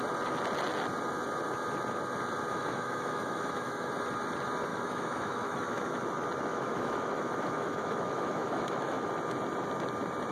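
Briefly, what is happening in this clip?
Motorboat engine running steadily at towing speed, mixed with the rush of the wake and wind on the microphone.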